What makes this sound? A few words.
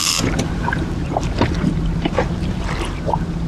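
fishing reel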